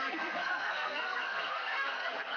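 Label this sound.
crowd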